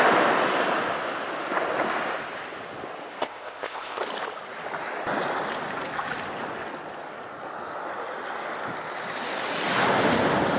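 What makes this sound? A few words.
sea waves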